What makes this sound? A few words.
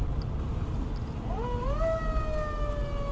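fire engine siren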